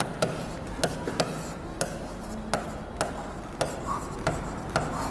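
Marker writing on a board: the tip taps sharply against the surface at the start of each stroke, about two taps a second, with faint scraping as it is drawn along.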